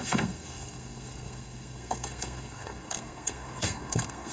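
Light plastic clicks and taps as a DVD is handled and pressed down onto the spindle of a laptop's open DVD drive tray, the sharpest click coming a little under four seconds in.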